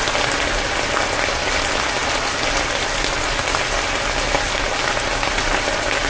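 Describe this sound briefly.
Bacon strips frying in hot fat in a pan: a steady sizzle with scattered sharp pops of spitting grease.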